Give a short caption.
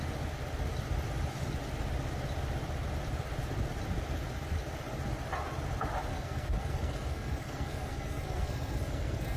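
Street ambience: a steady low rumble of traffic.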